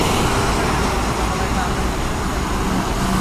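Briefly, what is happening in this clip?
A truck passing on the highway.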